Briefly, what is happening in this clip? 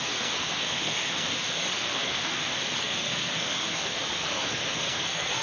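Waterfall pouring down a cliff onto rocks and into a shallow pool, a loud steady rush of water with no breaks.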